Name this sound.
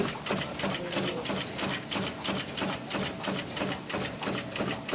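punch press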